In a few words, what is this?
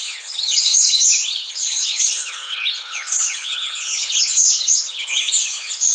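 birds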